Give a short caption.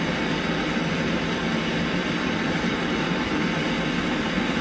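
Handheld gas torch on a yellow fuel cylinder burning with a steady hiss, its flame heating the fuel tank of an M1950 gasoline stove for brazing.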